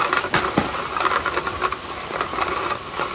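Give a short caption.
SmartyKat Hot Pursuit cat toy running, faint: its small motor whirring as the wand sweeps around under the fabric cover, with a constant rustling scratch, and a few sharp clicks.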